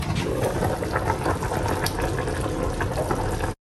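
Chicken soup boiling in a covered stainless-steel pot: a faint, steady bubbling with small pops, which cuts off suddenly near the end.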